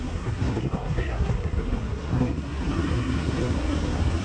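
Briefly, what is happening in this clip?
Yamaha motorcycle engine running under way.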